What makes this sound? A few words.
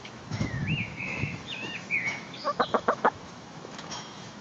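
chicken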